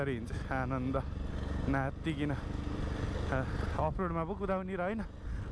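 Modified Bajaj Pulsar 180 motorcycle engine running steadily while being ridden, a low rumble under the rider's talking.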